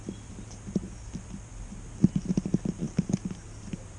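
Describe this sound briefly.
A mouse moving about right at the microphone.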